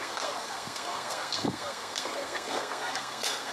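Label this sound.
ambience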